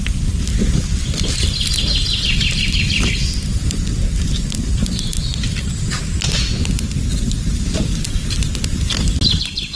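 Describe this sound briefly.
Wood campfire of stacked sticks burning, with sharp crackles and pops at irregular intervals over a low steady rush. Birds sing in short bursts at several points.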